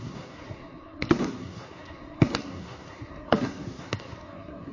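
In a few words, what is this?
fireworks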